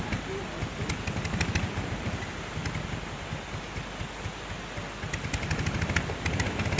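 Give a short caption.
Engine of a Demoiselle monoplane running and turning its propeller with a rapid, even firing beat.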